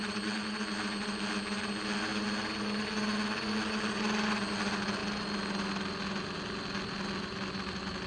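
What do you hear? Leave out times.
RC plane's motor and propeller running steadily, heard from the plane's own onboard camera.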